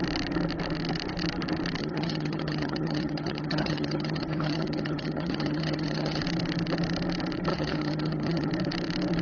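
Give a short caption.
Small motorcycle engine running at a steady pace, heard from the bike while it rides along a dirt road.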